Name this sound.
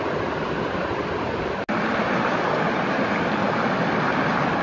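stream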